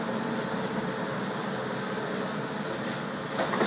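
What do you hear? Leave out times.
Tracked excavator's diesel engine running with a steady hum.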